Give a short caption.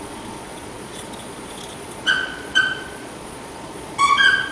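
Squeaky plush soccer-ball dog toy being chewed by a Rhodesian Ridgeback mix puppy.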